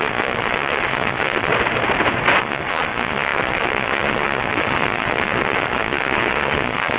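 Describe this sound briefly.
Wind rushing and buffeting over the microphone of a motorcycle-mounted camera at road speed, over a steady low engine hum.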